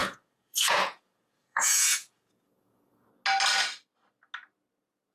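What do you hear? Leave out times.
Kitchen knife slicing an onion on a bamboo cutting board.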